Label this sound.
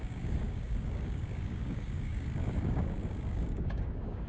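wind noise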